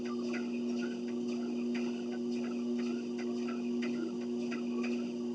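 Treadmill running under a walker: a steady motor hum with her footfalls on the belt as regular soft thuds, about two to three steps a second.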